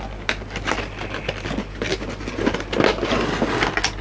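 Cardboard box and clear plastic blister tray of an action figure being handled and slid apart: scattered clicks, taps and crinkling of plastic, with the sharpest tap about three seconds in.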